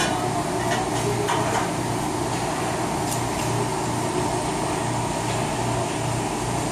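Steady hum of commercial rotisserie ovens and kitchen ventilation running, with a slow even pulse in the low drone. A few light metallic clinks come in the first few seconds.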